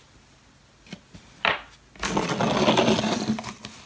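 Hand-handling noise on a wooden workbench: a few small clicks, then one sharp knock about one and a half seconds in, followed by a second and a half of scraping and rustling as a white cylinder on a metal shaft is picked up and brought in by hand.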